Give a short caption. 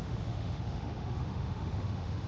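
Honda CL500 motorcycles' parallel-twin engines running at low revs in first gear as they weave slowly through a cone slalom, a steady low engine rumble.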